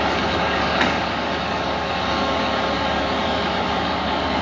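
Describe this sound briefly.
Alsthom diesel-electric locomotive No. 4118 running steadily at low speed close by, its engine drone carrying a few whining tones that drift slowly up and down in pitch.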